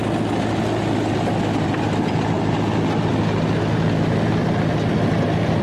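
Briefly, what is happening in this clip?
Vintage farm tractors running steadily while pulling corn pickers through standing corn, the engines' hum mixed with the constant noise of the picker machinery.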